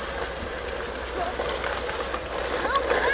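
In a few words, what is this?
toy bulldozer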